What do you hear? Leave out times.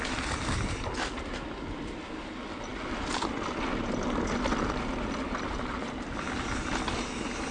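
Mountain bike rolling along a rough dirt trail: a steady rushing noise from the tyres and the ride, broken by frequent rattles and knocks from the bike over bumps.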